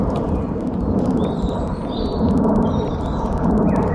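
Small birds chirping now and then over a steady low rumble, with a couple of low swells in the rumble in the second half.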